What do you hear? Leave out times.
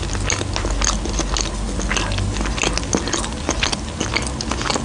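Close-up mouth sounds of a person biting and chewing an open sandwich of dark bread with cream cheese and raw trout: many small sharp clicks and smacks, a few louder than the rest.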